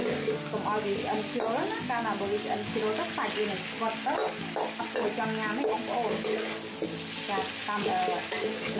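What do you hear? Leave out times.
Whole shrimp frying and sizzling in oil in a metal wok, stirred and tossed with a metal spatula that clinks and scrapes against the pan again and again.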